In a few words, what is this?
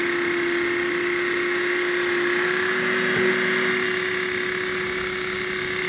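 belt sharpener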